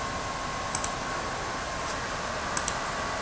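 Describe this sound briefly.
Scattered light clicks of a computer mouse and keyboard being worked, irregularly spaced, over a steady background hiss with a faint steady tone.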